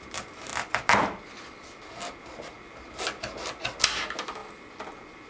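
Kitchen knife cutting through a raw butternut squash on a cutting board: irregular scraping, crunching strokes and knocks of the blade on the board, in two busy spells about half a second in and around three and a half seconds in.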